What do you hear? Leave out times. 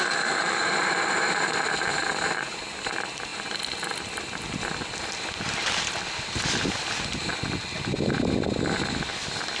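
Gas-fired live-steam garden-railway locomotive hissing steadily as it steams up, its burner and steam escaping.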